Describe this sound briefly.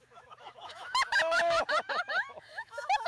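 People laughing loudly.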